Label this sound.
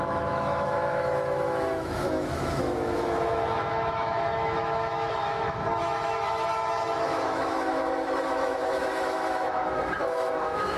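train horn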